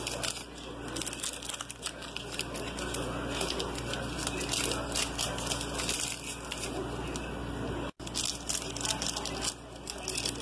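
Small sazón seasoning sachet crinkling and tearing in the hands as it is opened and shaken over raw meat: a faint, irregular run of crackles and rustles.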